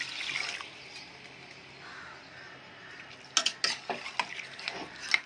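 Water hitting hot frying meat and potatoes in a cooking pot, hissing for about a second. Then a metal spoon stirs and knocks sharply against the pot several times.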